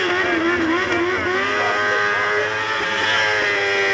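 Motorcycle engine revved hard through a burnout: the revs rise and fall a few times, then climb and hold high for the last couple of seconds.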